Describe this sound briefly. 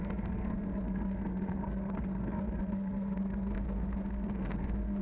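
Steady riding noise picked up by a camera mounted on a moving bicycle: tyres rumbling on tarmac under a constant hum, with scattered rattling clicks.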